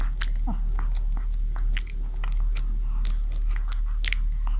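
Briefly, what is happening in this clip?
Chihuahua chewing mouthfuls of soft banana, a run of quick wet mouth clicks from chewing and lip-smacking.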